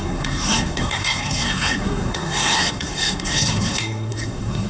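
Metal spoon stirring a runny mix of clear glue and water in a ceramic bowl, scraping along the bowl with a few sharp clinks against its side.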